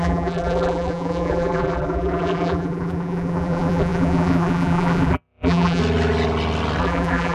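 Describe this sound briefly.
Aerobatic biplane's piston engine and propeller during a display, the engine note sliding up and down in pitch as the aircraft climbs, loops and passes overhead.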